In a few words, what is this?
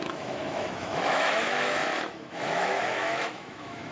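truck engine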